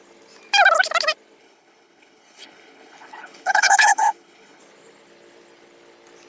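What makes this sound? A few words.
animal call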